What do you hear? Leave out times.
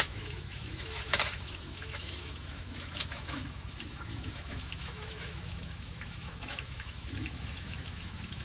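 Kitchen knife cutting grilled meat on a cutting board.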